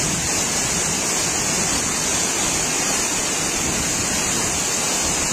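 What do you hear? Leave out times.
Tall waterfall pouring down a rock face: a steady, even rush of falling water.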